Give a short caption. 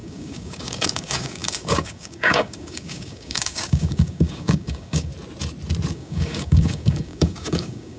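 Green slime with small beads mixed in being handled: stretched and pulled apart with sticky tearing, crackling and popping clicks.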